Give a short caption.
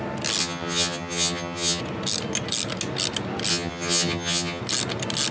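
Socket ratchet clicking as it tightens the top nut onto a rear shock absorber's threaded shaft and mount. A few scattered clicks come first.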